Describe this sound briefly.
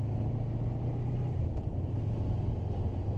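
Wind buffeting the microphone as a Honda VFR800X rides at road speed, with its V4 engine droning steadily underneath.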